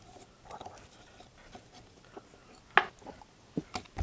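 Hex nut being turned by hand on a threaded rod at the index plate of an Ellis dividing head: faint handling and scraping of metal threads, one sharp metal click about three seconds in, and a few softer clicks and a knock near the end.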